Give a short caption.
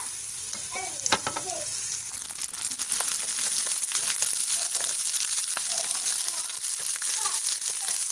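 Chopped shallots and scallion sizzling in hot oil in a nonstick frying pan, stirred with a plastic spatula that clicks and scrapes against the pan.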